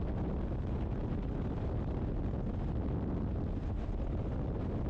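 Helicopter in flight: a steady, loud rush of wind buffeting the microphone over the rotor and engine noise.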